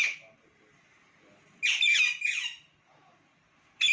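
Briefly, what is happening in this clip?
Alexandrine parakeets squawking.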